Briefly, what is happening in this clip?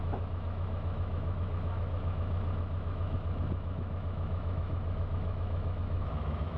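Diesel locomotive engine running with a steady deep hum.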